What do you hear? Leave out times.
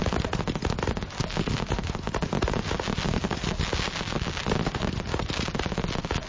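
A large batch of multi-shot sky-shot firework cakes firing all at once: a dense, unbroken barrage of launches, pops and crackling shell bursts.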